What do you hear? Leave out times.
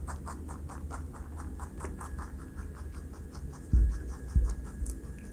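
Baby rabbit chewing chopped lettuce and carrot close to the microphone: faint, rapid, fine crunching nibbles.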